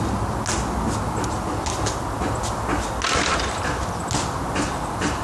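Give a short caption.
Basketball bouncing on a backyard court: sharp slaps at irregular spacing, loudest just after each shot.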